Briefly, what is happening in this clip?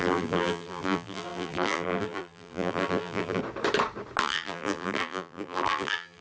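Packaging being handled: a plastic tray in a product box and a small cardboard box give irregular rustling, scraping, clicks and knocks throughout.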